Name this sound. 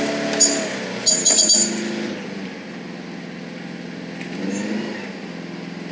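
concrete mixer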